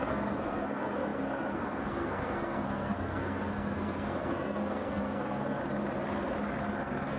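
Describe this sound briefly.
A steady engine drone with a constant low hum that holds the same pitch throughout, over a rushing noise.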